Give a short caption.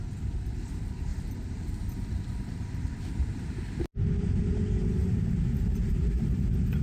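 Low, steady rumble of motor traffic.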